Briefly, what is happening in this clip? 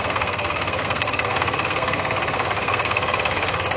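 Film projector running.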